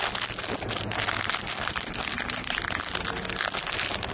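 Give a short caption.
Plastic wrapping of a trading-card pack crinkling and crackling as it is opened and handled, with the cards slid out.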